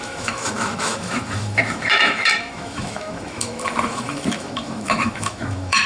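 Steel knife and fork scraping and clinking against a ceramic plate while cutting food, with a ringing clink about two seconds in and the sharpest knock on the plate just before the end.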